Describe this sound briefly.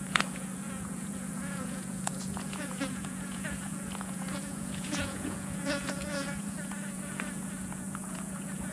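Flies buzzing around a dead fish close to the microphone, a steady drone.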